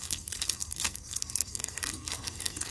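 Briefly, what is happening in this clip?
A small plastic packet crinkling and loose plastic BB pellets clicking in the hand while a toy revolver is loaded.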